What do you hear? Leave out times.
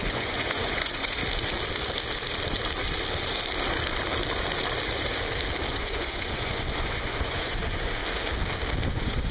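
Wind rushing over the microphone of a camera mounted on a coasting drift trike, mixed with the steady hiss of its wheels running on asphalt.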